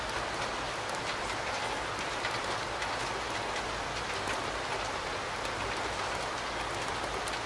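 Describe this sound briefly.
Steady rainfall: an even, unbroken hiss of many drops, with faint single drops ticking through it.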